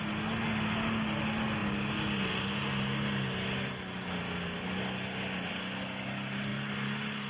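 Heavy super stock pulling tractor's turbocharged diesel engine running flat out under full load while pulling the sled, a loud steady drone with a high steady whine above it.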